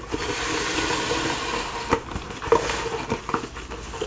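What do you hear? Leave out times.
Clear plastic wrap crinkling and crackling as it is pulled and pressed around a head.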